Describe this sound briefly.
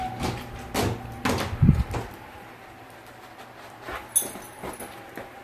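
A dog moving about the furniture while hunting for hidden biscuits.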